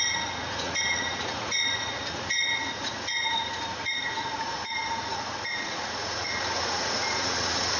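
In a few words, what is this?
passenger train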